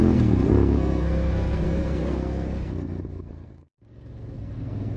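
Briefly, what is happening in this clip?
Engine of a Yamaha sport quad running under way, its pitch rising and falling with the throttle.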